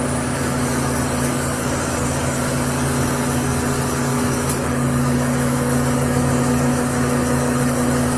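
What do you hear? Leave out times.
Mobile crane's engine running steadily, heard from inside the operator's cab as an even hum.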